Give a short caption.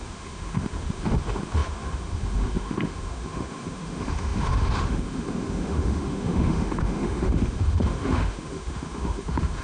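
Skis sliding and scraping over groomed snow on a downhill run, with irregular clicks and scrapes from the ski edges over a low, fluctuating rumble of wind on the microphone.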